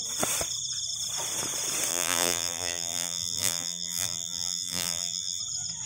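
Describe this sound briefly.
Night insects chirring steadily in high, fast-pulsing trills, with brief rustles and snaps of grass being handled here and there.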